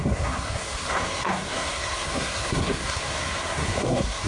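Wind buffeting the microphone in an uneven low rumble, with a brief sharp squeak about one and a half seconds in.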